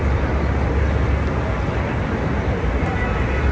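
Steady low rumble of city traffic and street noise.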